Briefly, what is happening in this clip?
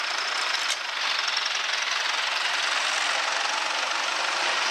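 V8 engines of hot rod pulling tractors running at high revs under load down the pulling track.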